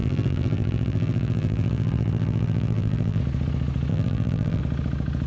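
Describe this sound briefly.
KTM Duke 390's single-cylinder engine idling steadily on its first start after a rebuild.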